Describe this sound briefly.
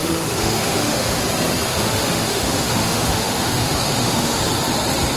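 Steady rushing noise of a foam machine running and spraying bubble foam into a wading pool, even and unchanging throughout.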